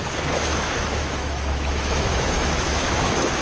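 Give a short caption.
Small waves washing and breaking over a shingle beach in shallow water around a kayak. Wind buffets the microphone with a low rumble throughout.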